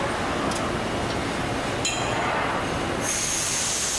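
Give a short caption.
Kitamura Mycenter horizontal machining center running, with a steady hiss of coolant and machine noise. Two louder bursts of hissing break in.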